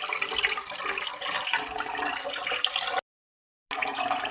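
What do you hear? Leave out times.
Milky rice-rinse water poured off soaked glutinous rice in a steady stream into a metal pot, splashing.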